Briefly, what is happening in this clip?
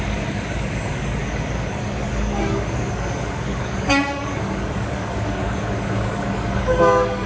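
Semi trucks' diesel engines passing slowly in a steady low rumble.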